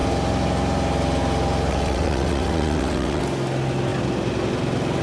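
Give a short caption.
Small sailing yacht's engine running steadily under power, heard on board.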